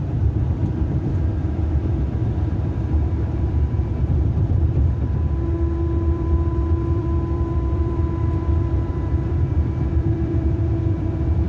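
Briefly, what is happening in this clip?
Inside a Mercedes-Benz coach, the engine and running gear give a steady low rumble.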